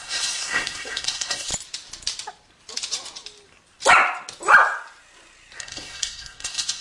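Small dog barking twice, sharply, about half a second apart near the middle, with faint scratching and ticking noises before and after.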